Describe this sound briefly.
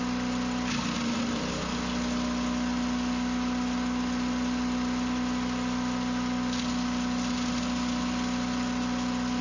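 Harbor Freight chipper shredder's Predator 212cc single-cylinder four-stroke engine running steadily while shredding cardboard.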